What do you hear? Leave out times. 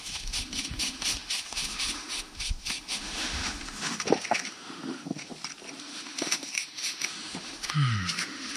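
Small metal hand pick scraping and picking at loose sandy sediment against an ironstone boulder: a run of small crunching scratches and ticks.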